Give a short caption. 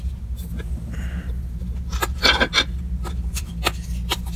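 Small clicks, taps and scrapes of a soldering iron and solder wire being worked against battery terminals, over a steady low hum.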